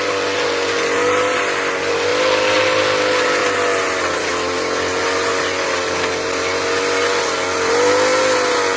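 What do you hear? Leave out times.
Petrol brush cutter fitted with a cultivator attachment, its engine running at high revs while the rotating tines dig into dry soil.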